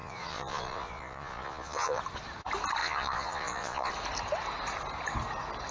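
Stream water running steadily, with a few short splashes and sloshes about one and a half, two and a half and three and a half seconds in as a rainbow trout is handled in a landing net at the water's surface.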